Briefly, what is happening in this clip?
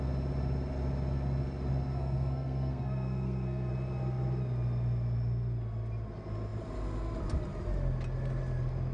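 Tractor diesel engine (Kubota MZ655-type, sold as NH-T2500MZ) running steadily under load while pulling a six-tine stubble cultivator through soil.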